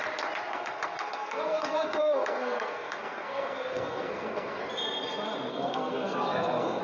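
A few people clapping their hands quickly and evenly, about five claps a second, in a sports hall with a lot of echo. The clapping stops about three seconds in, with a short shout near its end, and leaves the quieter hum of the hall.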